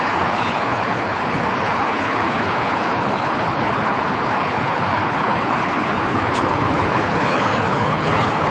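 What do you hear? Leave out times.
Steady road traffic: passing cars and buses, a continuous rush of tyres and engines.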